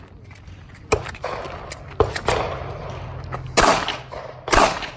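Glock 43 9mm pistol firing single shots, about four of them spaced a second or more apart.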